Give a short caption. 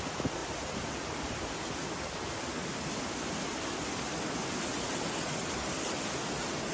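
Rough sea surf: waves breaking and washing up a beach in a steady, continuous rush with no pauses between breakers.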